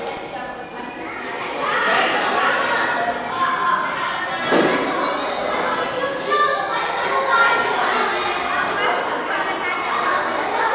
Soundscapes > Indoors
3 - Crianças conversando nos corredores da escola - Kids talking on school corridors (brazilian portuguese)
Áudio gravado no Colégio Objetivo de Botafogo, na cidade do Rio de Janeiro (Rua Álvaro Ramos, n° 441) no dia 6 de outubro de 2022. Gravação originalmente feita para o documentário "Amaro: O Colégio da Memória", sobre o vizinho Colégio Santo Amaro, que fechou durante a pandemia. Vozerio de crianças conversando, indo para o recreio, jogando futebol, brincando, relativamente próximas do microfone, bastante eco. Vozes de adultos são ouvidas ocasionalmente. Foi utilizado o gravador Zoom H1N. Ao final do áudio, digo que as crianças estavam lanchando, no andar de baixo da escola. // Audio recorded at the Objetivo School in the Botafogo neighborhood, in Rio de Janeiro, on the october 6th, 2022. Recording originally made for the brazilian documentary feature film "Amaro: The School in Our Memory", which tells the story of the Santo Amaro School, also located in Botafogo, but closed during the pandemic.